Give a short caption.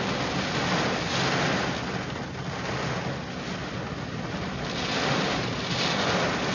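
Hurricane wind and heavy rain lashing a car, heard from inside the cabin: a steady rushing roar that surges in gusts several times.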